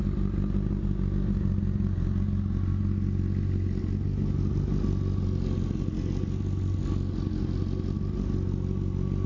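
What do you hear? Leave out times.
Honda CB1000R inline-four idling through a freshly fitted Yoshimura R77 slip-on exhaust with its baffle (dB killer) not yet installed.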